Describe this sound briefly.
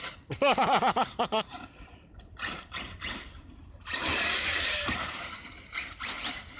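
Arrma Talion RC truck's brushless electric motor whining in repeated bursts of full throttle, its tyres spinning and scrabbling on loose gravel.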